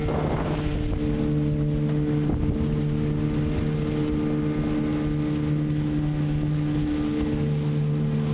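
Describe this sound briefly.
Tiller-steered outboard motor running at a steady cruising speed, pushing a small boat through choppy water, with wind buffeting the microphone.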